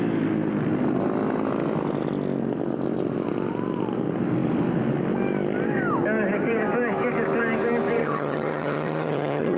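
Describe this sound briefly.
Several grasstrack solo racing motorcycles at full race, their engines rising and falling in pitch over and over as the riders shut off into the bends and power out of them.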